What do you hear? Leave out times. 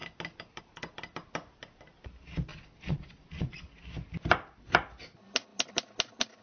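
A metal spoon clinking against a small glass bowl while stirring sauce.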